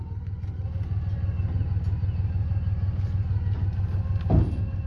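Steady low motor drone while a log is winched onto a trailer, with one short thud about four and a half seconds in.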